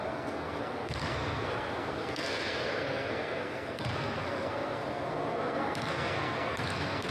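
Basketball bouncing on a hardwood court, about six separate thuds spaced irregularly, each ringing briefly in the hall, over a steady murmur of the arena.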